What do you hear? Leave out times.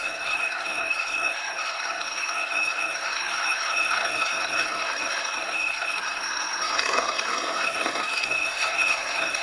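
Metal lathe running while the cutting tool turns the outside of a bearing retainer blank on an expanding mandrel, with a steady machine whine throughout. The cut starts out interrupted.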